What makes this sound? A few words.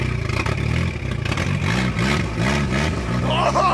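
car engine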